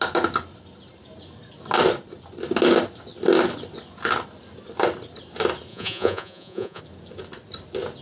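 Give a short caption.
Fingertips scraping and crumbling white powdery clay off the top of a small terracotta pot close to a clip-on microphone.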